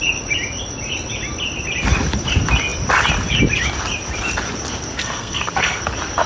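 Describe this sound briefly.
Bush ambience: an insect's steady high-pitched trill runs throughout.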